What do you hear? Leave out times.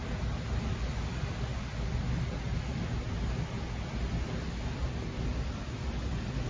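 Steady roar of Seljalandsfoss waterfall, heard from close behind its falling curtain of water, a heavy rush with a deep rumble underneath.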